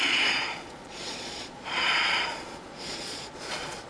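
A man breathing hard and forcefully with the effort of a set of dumbbell curls: three strong breaths about a second or so apart, the first the loudest.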